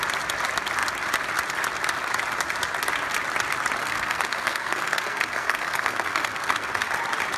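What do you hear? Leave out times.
Audience applauding steadily, many hands clapping together in a dense, unbroken patter.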